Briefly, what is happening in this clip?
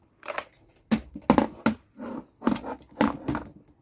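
Hard plastic clicks and snaps as the front plate of a bootleg CSM Amazons Driver toy belt is pulled off and handled.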